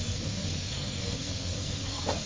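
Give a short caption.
Steady, loud sizzling hiss like food frying on a grill, with a few faint plastic clicks of toy food being moved.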